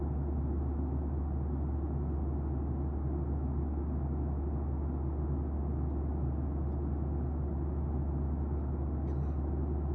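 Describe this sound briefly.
Steady cabin noise of a Boeing 737-900ER in cruise, heard inside the cabin: a constant rush of airflow over a low hum from its CFM56-7B engines, holding an even level throughout.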